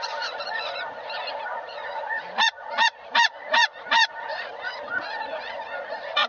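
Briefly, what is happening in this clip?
Snow geese calling in a large flock overhead, a continuous clamour of many overlapping honks. Louder honks stand out.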